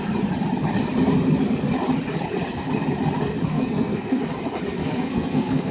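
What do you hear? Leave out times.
Indian Railways passenger train coaches running past close by: a steady low rumble of wheels on rails.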